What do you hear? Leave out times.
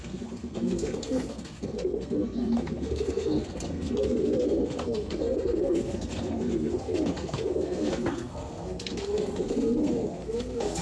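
Many domestic pigeons cooing together in a loft, their wavering coos overlapping continuously.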